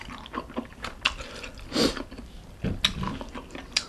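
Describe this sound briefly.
A person chewing and biting stuffed squid adobo: irregular wet mouth sounds and short sharp bite clicks.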